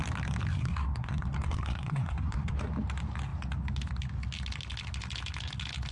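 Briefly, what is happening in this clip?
A power tool working the metal toolbox: a steady motor hum with scraping and rubbing.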